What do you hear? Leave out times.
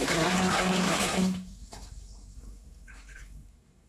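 Hot cooling water being scooped with a plastic mug from the top pot of a traditional pot still and poured out.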